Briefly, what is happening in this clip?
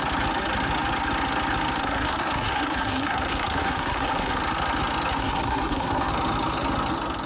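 Diesel farm tractor engine running steadily as the tractor drives along a dirt track close by.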